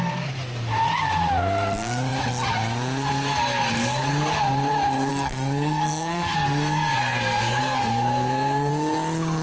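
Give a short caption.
A Peugeot 206 rally car's engine revving hard and dropping back over and over as it drifts around a barrel.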